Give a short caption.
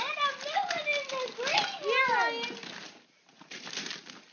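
Young children's voices talking and calling out in a small room.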